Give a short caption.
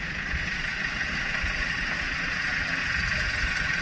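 Small diesel locomotive of the Taipingshan Bong-Bong narrow-gauge train creeping along the track, a faint steady running noise that grows slightly louder as it approaches.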